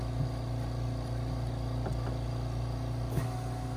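5-liter home oxygen concentrator running with a steady low compressor hum. A few light taps sound as a cabinet filter is pushed back into its side slot.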